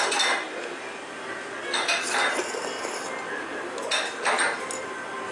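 Eating a bowl of thin noodle soup with metal chopsticks and a metal spoon: utensils clinking against the ceramic bowl, with three short noisy bursts of eating sounds about two seconds apart.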